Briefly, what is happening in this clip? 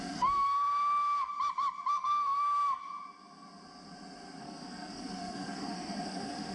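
Steam locomotive LNER B1 No. 61306 Mayflower standing with steam hissing steadily.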